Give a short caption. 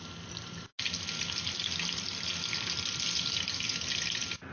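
Panko-coated shrimp deep-frying in hot oil in a wok: a steady sizzle with scattered crackles and pops.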